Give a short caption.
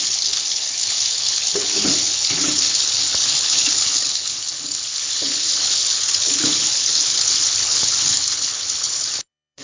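Sliced onions sizzling steadily in hot oil in a karahi as they begin to fry. A wooden spatula stirring them scrapes and knocks against the pan now and then.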